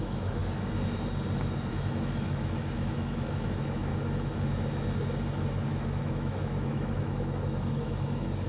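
Small passenger ferry's engine running steadily underway, heard from inside the cabin: a loud, even low drone with a steady hiss over it.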